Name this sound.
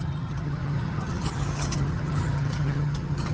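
noodle slurping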